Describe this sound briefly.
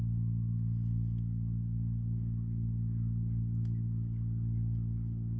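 A loud, steady low mechanical hum, unchanging in pitch, from a motor or engine running nearby, with a few faint small clicks.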